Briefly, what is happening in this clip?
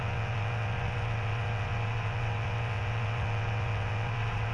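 Motorcycle engine running at a steady cruising speed: a loud, constant low hum whose pitch doesn't change, picked up by a camera mounted on the bike.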